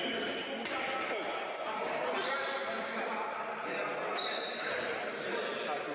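Echoing training-hall noise: laughter and voices over repeated thuds, with a few brief high squeaks.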